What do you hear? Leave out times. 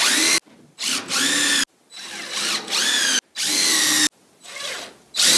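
Power drill run in several short bursts.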